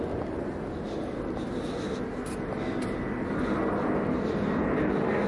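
Night-time city street ambience: a steady low rumble of distant traffic, growing a little louder in the second half.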